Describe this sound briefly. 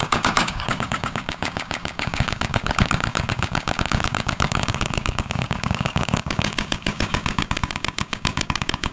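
Vickers .303 water-cooled machine guns firing together in sustained automatic fire, a rapid even stream of shots. The stream breaks off in short gaps a few times.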